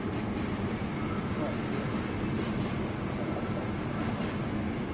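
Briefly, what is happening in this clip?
Freight train rolling past at close range: a steady, loud rumble of wagons on the rails.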